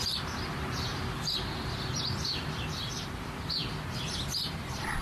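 Small birds chirping: short, high chirps that sweep downward, repeated about every half second over a faint low rumble.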